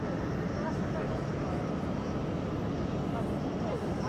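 Twin-engine regional jet's turbofan engines running at a steady level while the aircraft taxis and turns, heard as an even rumbling hiss.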